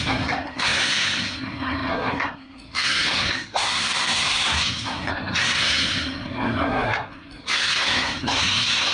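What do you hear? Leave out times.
Automatic 4-cavity PET bottle blowing machine running.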